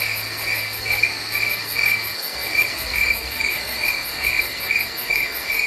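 Crickets chirping in an even rhythm, about two or three chirps a second, over a steady higher insect trill.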